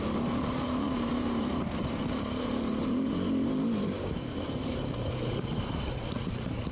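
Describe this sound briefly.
Enduro motorcycle engine running under way, its revs rising and falling again and again.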